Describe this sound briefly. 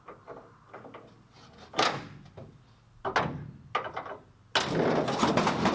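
Hand tool striking and working steel pins on a truck flatbed's mountings. It makes irregular metal clanks and knocks.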